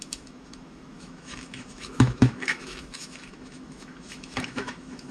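Metal knitting needles clicking faintly as stitches are worked, with a few scattered clicks and two sharper ones close together about halfway through.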